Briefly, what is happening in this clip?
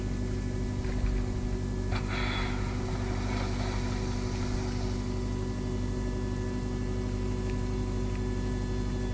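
Boat engine running with a steady hum.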